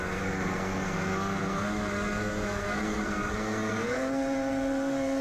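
Snowmobile's Polaris 850 Patriot two-stroke twin engine running hard at steady revs. About three and a half seconds in its pitch rises and holds higher as the sled lifts its skis into a wheelie.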